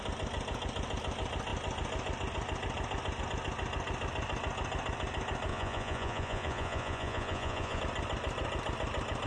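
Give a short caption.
Small diesel engine, like that of a diesel water-pump set, running steadily at idle with a fast, even chugging.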